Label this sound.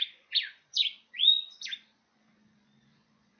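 songbird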